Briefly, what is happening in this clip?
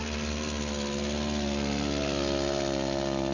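Side-by-side buggy's engine held at full throttle as it launches and climbs a sand dune, a loud steady drone with a slight waver in pitch.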